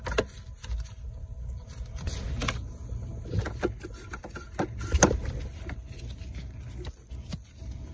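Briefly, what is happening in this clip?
Scattered clicks, knocks and rattles from wiring connectors and the ignition switch being handled under a car's steering column, over a steady low rumble.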